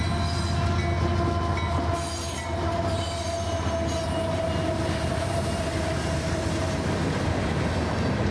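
Union Pacific diesel locomotives leading a loaded coal train past at close range, engines running over the steady rumble and clatter of the wheels on the rails, then coal hoppers rolling by. Steady high-pitched tones sound over the rumble and fade out about six and a half seconds in.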